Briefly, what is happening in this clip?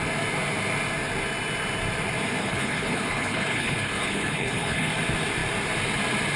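Cockpit noise of a MiG-29UB jet on landing: a steady hiss of engine and airflow on the approach.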